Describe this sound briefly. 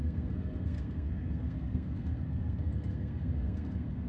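Airbus A350-900's Rolls-Royce Trent XWB engines running at climb power, a steady low roar heard inside the cabin.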